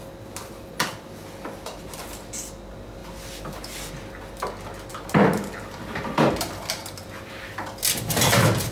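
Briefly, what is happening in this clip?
Scattered kitchen knocks and clatter as things are handled at the counter and oven.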